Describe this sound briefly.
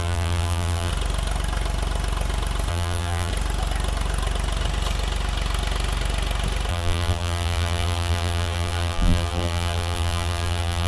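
Sonalika DI-35 RX tractor's diesel engine running steadily, a constant low drone, with the tractor and its loaded trailer stuck in deep sand.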